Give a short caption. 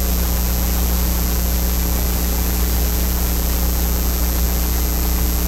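Steady low electrical hum under an even hiss: background noise of the sound system or recording feed, with no other sound standing out.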